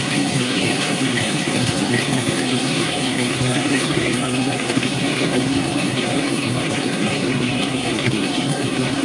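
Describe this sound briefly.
Hot oil sizzling and crackling as battered chicken pieces deep-fry in a pan, with a steady low hum underneath.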